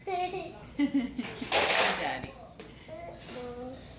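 Young children's short wordless vocal sounds, with a loud burst of rushing noise lasting about half a second, about two seconds in.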